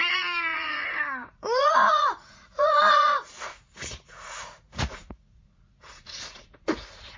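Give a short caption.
Shrieking creature cries.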